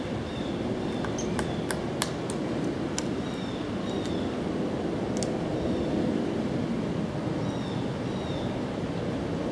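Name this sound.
woodpecker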